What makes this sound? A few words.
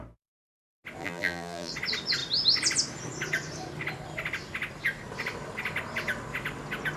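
cow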